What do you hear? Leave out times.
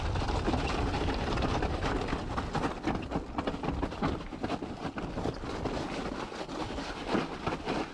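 Mountain bike descending a rocky trail: tyres rumbling and clattering over loose stones and gravel, with many small knocks from the bike, and wind buffeting the camera microphone as a heavy low rumble.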